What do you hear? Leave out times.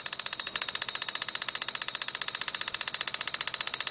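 Hengwang HWED30 pneumatic sampling drill rig running, its air-driven drill head hammering in rapid, even strokes that make a continuous loud rattle.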